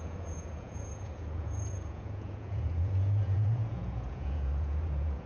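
Low rumble of city traffic, like a bus or truck engine close by. It swells about two and a half seconds in and eases off near the end.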